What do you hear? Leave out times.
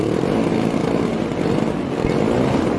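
Twin DLE-55RA single-cylinder two-stroke petrol engines of a large RC warbird model running close to an onboard camera.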